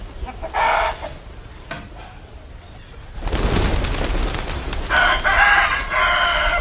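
A rooster crowing: a short call about a second in, then one long crow in two parts starting about five seconds in. A brief low rush of noise comes in the middle.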